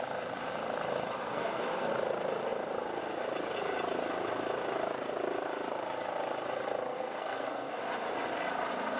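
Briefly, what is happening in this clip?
Trauma helicopter's rotor and turbine running steadily as it lifts off and climbs away.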